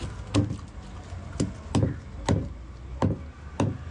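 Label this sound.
crow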